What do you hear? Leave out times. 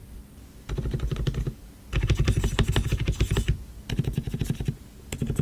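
Typing on a Zuoya GMK67 mechanical keyboard fitted with Outemu Silent Peach silent switches: a steady run of soft keystrokes. The first part is the unlubed build with the tape mod.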